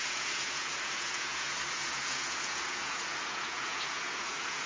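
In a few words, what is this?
ambient noise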